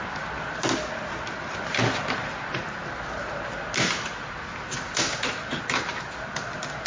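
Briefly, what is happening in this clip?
Plastic push clips on a Lexus IS250's front radiator-support cover being pried out with a flat-blade tool.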